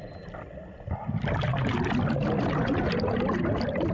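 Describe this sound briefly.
Scuba diver breathing through a regulator underwater, three breaths.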